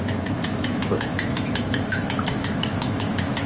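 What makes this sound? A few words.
chopsticks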